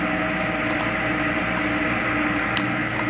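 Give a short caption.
Simulated CNC lathe machining sound from lathe simulator software: a steady hum of the spindle turning and the tool cutting during a turning operation, with the coolant running and a few faint ticks.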